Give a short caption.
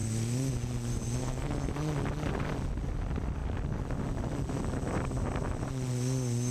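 Quadcopter's electric motors and propellers buzzing right beside the camera, the pitch wavering up and down as the throttle changes, with wind rushing over the microphone at times.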